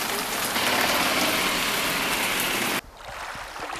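Rain falling on wet pavement and a truck, a steady, even hiss that cuts off suddenly about three seconds in, leaving a much quieter outdoor ambience.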